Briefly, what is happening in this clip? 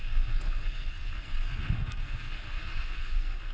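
Mountain bike rolling fast over a rough dirt trail: steady wind noise on the microphone over a low tyre rumble, with a few sharp clicks and rattles from the bike over bumps.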